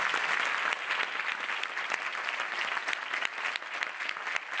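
Theatre audience applauding: many people clapping together in a dense, steady wash of claps.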